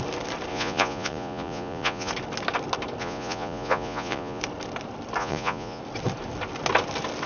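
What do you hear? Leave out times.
Rain falling on a car, with scattered irregular drop ticks over a steady wash and a faint steady hum underneath.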